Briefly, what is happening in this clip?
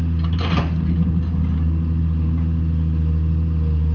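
JCB 210LC tracked excavator's diesel engine running steadily under working load.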